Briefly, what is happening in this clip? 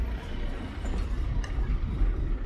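Street ambience heard from a moving bicycle: a steady low rumble of wind on the camera microphone, with vehicle traffic and faint voices.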